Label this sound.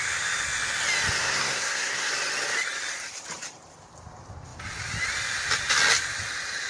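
chainsaw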